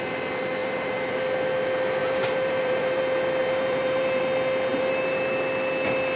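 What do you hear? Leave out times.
A steady hum: one constant, unwavering high-pitched tone with fainter steady tones above it, with a few faint ticks late on.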